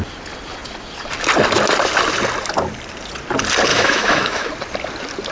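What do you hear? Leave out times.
A hooked fish thrashing at the water's surface beside a boat, in several separate splashes.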